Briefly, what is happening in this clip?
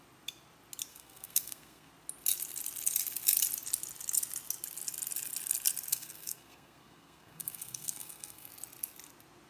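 A few sharp clicks.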